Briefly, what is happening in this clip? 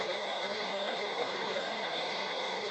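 Airbus A380-800's four turbofan engines running at taxi power: a steady jet whine with a high fan tone over a broad rushing noise.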